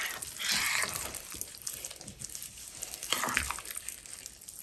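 Spoon stirring and mashing a thick, wet roasted-eggplant dip in a ceramic bowl: quiet squelching and scraping in two brief spells, with a sharp tap at the very start.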